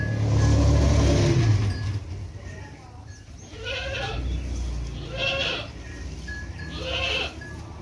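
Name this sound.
animal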